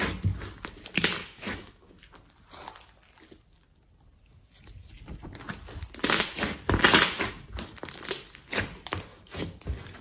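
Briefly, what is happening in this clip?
Hands squishing, stretching and pressing a large glossy slime mixed with clay, giving wet clusters of quick clicks and pops from the sticky mass and trapped air. The sound comes in three louder spells with quieter handling between.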